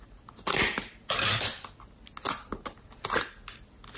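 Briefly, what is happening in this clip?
Hands peeling and squeezing slime-coated pieces out of a glass dish.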